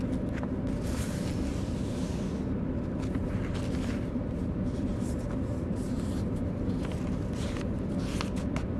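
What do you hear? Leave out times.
A sheet of handwritten paper being handled and folded by hand: intermittent rustling and crinkling, with a few sharp crackles as folds are pressed down, over a steady low hum.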